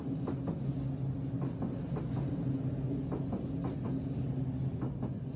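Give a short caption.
Sydney Trains electric train running past, with a steady hum and clusters of clicks from wheels crossing rail joints.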